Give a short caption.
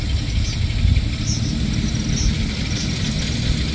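Outdoor ambience under an approaching thunderstorm.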